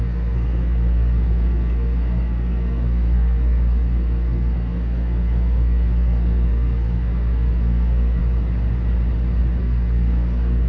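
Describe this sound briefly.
Aquarium canister filter running, drawing surface water through an ISTA multi-surface skimmer: a steady low hum with a constant rushing noise.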